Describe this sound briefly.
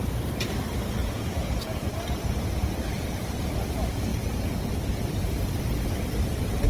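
Street traffic: a steady low rumble of passing cars.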